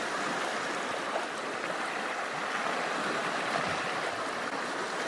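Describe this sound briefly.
Small lake waves washing in over flat sandstone ledges: a steady rush and splash of water, with now and then a low thump.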